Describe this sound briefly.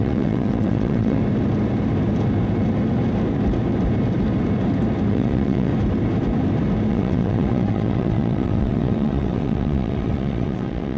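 Airbus A321 cabin noise during landing rollout: jet engines and wheels rumbling on the runway.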